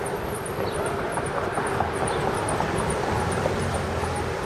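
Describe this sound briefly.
City street traffic and wind rumble heard while riding along a bike lane.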